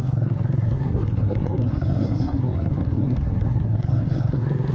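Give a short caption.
A motorcycle ridden at a steady speed, its engine running with heavy wind rumble on the microphone.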